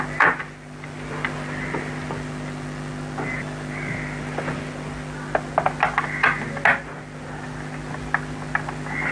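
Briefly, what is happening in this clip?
Small screwdriver tightening the screws of a plastic extension-reel casing.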